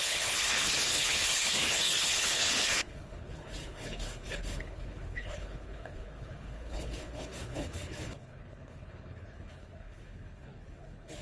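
Handheld angle grinder cutting into the steel of an old saw blade, giving a loud, steady hiss that cuts off abruptly about 3 seconds in. Quieter, scattered scraping strokes follow.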